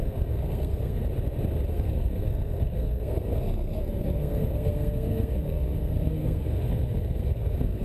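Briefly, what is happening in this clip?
Sports car engine driven hard, heard from the open cockpit under heavy wind buffeting.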